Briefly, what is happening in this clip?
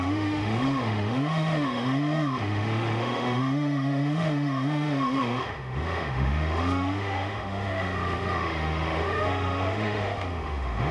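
2016 Yamaha YXZ1000R SE's three-cylinder engine revving up and down again and again under on-off throttle at low speed over rough ground.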